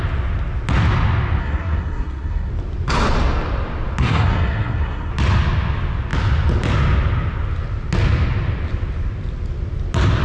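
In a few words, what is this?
basketball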